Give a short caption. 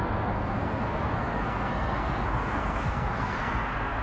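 Steady road traffic noise.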